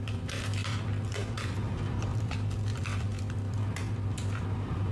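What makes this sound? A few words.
crayons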